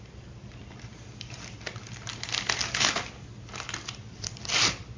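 Wrapping paper crinkling and tearing as a small child pulls it off a present, in a few short bursts starting about two seconds in, the loudest near the end.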